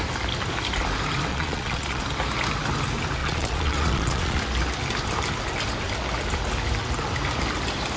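Heavy rain falling steadily, with many separate drop ticks close by and a low rumble underneath.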